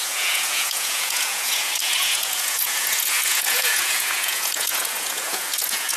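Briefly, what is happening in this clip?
Plastic trim pieces of a Mini Cooper S front bumper being handled by gloved hands.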